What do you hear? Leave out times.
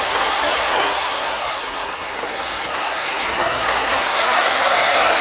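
Surf washing against a rocky shore, a steady rushing noise mixed with wind.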